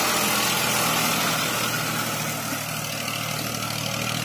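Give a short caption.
Farm tractor's diesel engine running steadily as it ploughs through a flooded, muddy paddy field.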